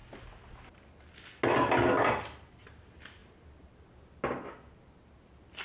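Kitchen handling sounds while cleaning the oven and stove: a loud clattering knock of hard objects about one and a half seconds in, a lighter knock later, and a sharp click near the end.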